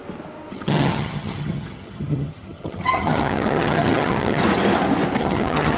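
Loading-dock door opening: a thump about a second in, then a short beep and a steady, loud rattle of the door running along its tracks, starting about halfway through.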